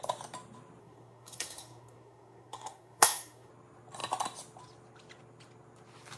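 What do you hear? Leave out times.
Glass mason jars and their metal lids and screw bands being handled as the rims are wiped and the lids and bands fitted: scattered clinks and taps.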